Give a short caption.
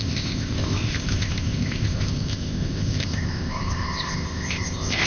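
Birds chirping in short runs of high notes.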